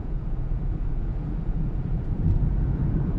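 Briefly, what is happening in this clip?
Car road noise heard from inside the cabin while driving: a steady low rumble of tyres and engine.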